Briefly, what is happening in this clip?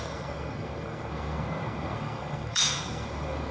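Galvanized welded wire mesh being cut wire by wire with hand wire cutters.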